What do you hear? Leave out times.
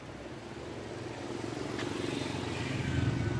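Small motor scooters riding past one after another, their engines running.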